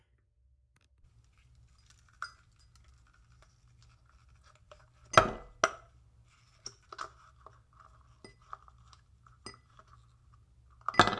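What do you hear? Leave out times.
Glass and plastic kitchenware being handled.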